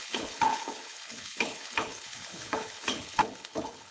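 Wooden spatula scraping and knocking against a nonstick frying pan as onion pieces fry in oil, sizzling faintly. The knocks are irregular, about two or three a second.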